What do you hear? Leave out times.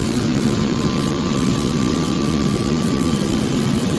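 Hydraulic scrap metal baler running: the steady hum of its electric motor and hydraulic pump with a rush of oil flow.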